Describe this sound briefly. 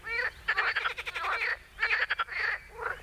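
A chorus of many frogs croaking in shallow reedy water, their rapid pulsed calls overlapping one after another without a break.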